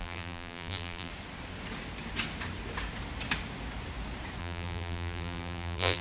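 Dogs moving about and chewing, with a few light clicks and taps and one short, louder puff of breath-like noise about five and a half seconds in, over a low steady rumble.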